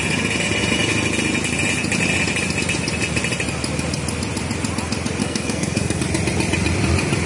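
Several classic Vespa scooters' two-stroke engines running steadily as the scooters are ridden through a shallow, rocky stream.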